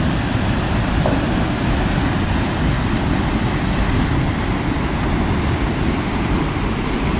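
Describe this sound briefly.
Steady rushing roar of a fast river pouring through a narrow rock gorge.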